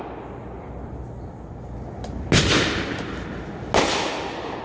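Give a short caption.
Aerial firework shells bursting.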